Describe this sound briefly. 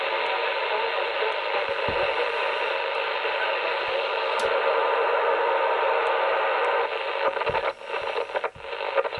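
Icom IC-718 HF transceiver receiving in AM through its speaker: a steady hiss of band noise, which the owner finds a noisy receiver.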